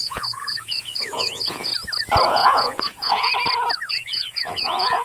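Wild animal and bird calls: short chirps and several harsh, noisy calls over a steady rapid pulsing call, about three to four pulses a second, like an insect or frog chorus.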